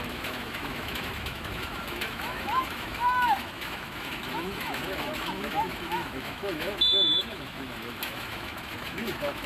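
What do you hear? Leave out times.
Players and coaches calling and shouting across a football pitch, over a steady background hiss.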